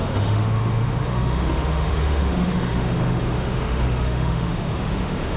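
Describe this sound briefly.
Steady road traffic noise from a busy multi-lane street, with cars and buses passing.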